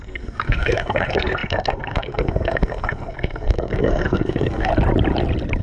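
Water rushing and gurgling around an underwater action camera's housing as a freediver swims up toward the surface, with many small clicks and knocks scattered through it.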